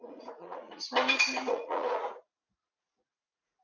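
Glass jars and bottles clinking as they are moved about on a cabinet shelf, mixed with a voice. About two and a half seconds in, the sound cuts out completely to dead silence.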